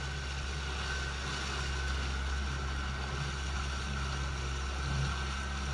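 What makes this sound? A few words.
boat engine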